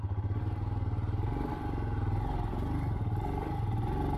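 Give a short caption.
Royal Enfield Himalayan's single-cylinder engine working through rough off-road ground, revs rising and falling with the throttle, with a few sharp knocks along the way.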